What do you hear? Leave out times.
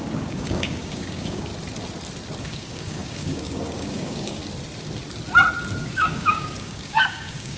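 Steady rain patter with water from a drain pipe splashing onto wet concrete.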